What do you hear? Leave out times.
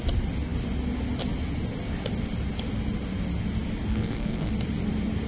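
Insects trilling steadily, a continuous high-pitched chirring with a softer pulsing note beneath it.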